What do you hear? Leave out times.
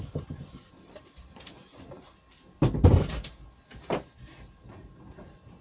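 Wooden knocks and scraping as a curved timber brace is lifted and set back against the bracket's rail on a workbench.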